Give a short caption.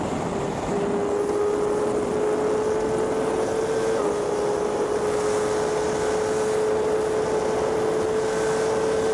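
BMW HP4's inline-four engine held at high revs at full speed, with heavy wind noise.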